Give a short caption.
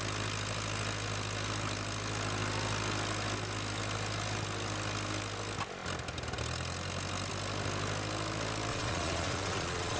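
Cessna 172M's four-cylinder Lycoming aircraft engine and propeller running steadily, freshly started after ten years of sitting.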